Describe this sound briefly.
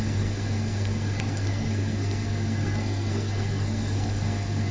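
A steady low hum, unchanging throughout.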